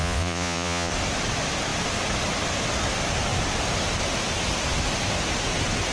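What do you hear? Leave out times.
Saluopa waterfall's water pouring down: a steady, unbroken rushing roar.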